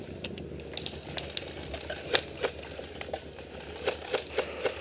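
Airsoft gunfire: scattered sharp clicks and snaps, about a dozen in irregular bunches, from replica guns firing and BBs striking the plywood bunkers.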